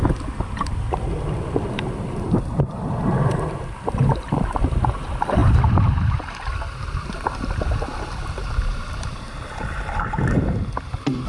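Muffled water sloshing and rushing around an underwater camera as a snorkeler swims, in uneven surges with one loud swell about halfway through.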